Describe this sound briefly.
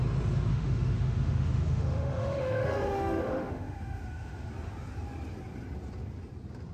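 Diesel freight locomotives rumbling past.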